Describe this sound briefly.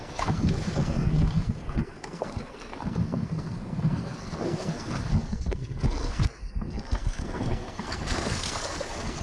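Muddy water sloshing and splashing against a camera held at the water surface, with a low buffeting rumble.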